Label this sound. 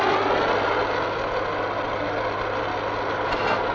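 gas torch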